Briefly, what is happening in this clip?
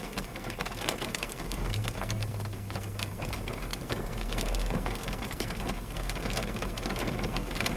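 Rain pattering on a car's windshield and roof, heard from inside the car, with many sharp drop taps over a steady wash and a low rumble underneath at times.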